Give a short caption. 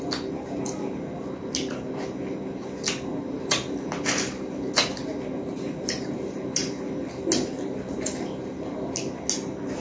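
Close-up eating sounds: many quick wet clicks and squishes from chewing, lip-smacking and fingers mixing rice with curry. A steady low hum runs underneath.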